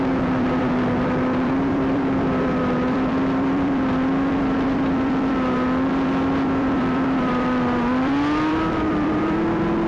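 Sport motorcycle engine running at steady high revs at freeway speed, with heavy wind rush on the microphone. The revs climb briefly about seven and a half seconds in.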